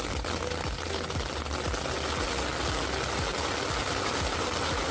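Steady rain pattering on a camping tarp overhead, a dense, even patter of drops.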